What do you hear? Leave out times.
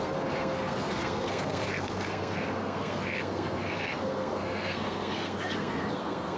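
Short, irregular bird calls over a steady outdoor background noise.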